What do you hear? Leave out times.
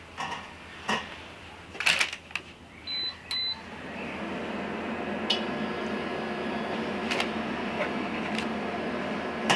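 A knife knocks several times through a block of butter onto a cutting board.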